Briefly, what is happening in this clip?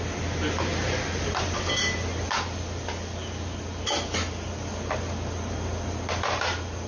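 Metal tongs clinking and scraping against a stainless steel tray as meat is portioned, in scattered sharp clinks. A steady low kitchen hum runs underneath.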